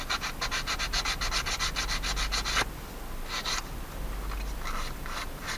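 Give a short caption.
Hand sanding the edge of a small thin plywood kit piece.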